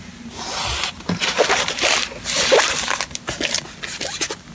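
Rustling and crackling of paper and plastic packaging as a rolled diamond painting canvas is slid out of its paper sleeve and handled, with many sharp crinkles through the middle, fading near the end.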